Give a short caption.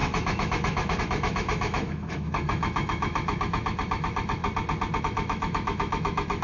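Hydraulic rock breaker on a Tata Hitachi excavator hammering rock with rapid, steady blows, over the excavator's diesel engine running.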